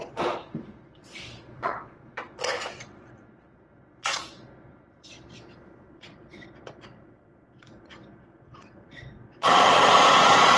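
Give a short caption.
Clicks and knocks of setting up a router table.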